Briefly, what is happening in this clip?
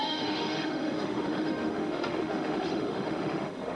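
Railroad wheels squealing as slow-moving cars roll over track.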